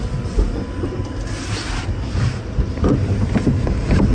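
A caravan entry door's handle and lock being worked, giving a few sharp clicks near the end over a faint rustle and low background rumble.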